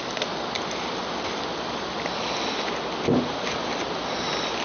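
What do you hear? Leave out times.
Parchment paper rustling and crinkling as a block of cheese is rolled up in it on a table, with a few louder crackles.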